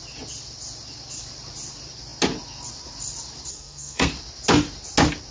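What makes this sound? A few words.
tool blows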